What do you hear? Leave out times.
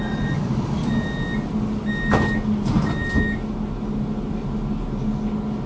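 Tram door-closing warning.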